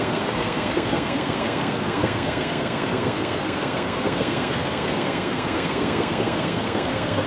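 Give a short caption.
Muddy runoff stream rushing and cascading over small falls in an eroded earth gully: a steady, loud rush of water.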